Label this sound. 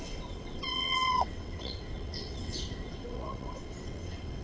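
kitten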